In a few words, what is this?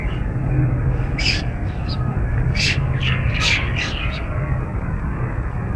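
sparrow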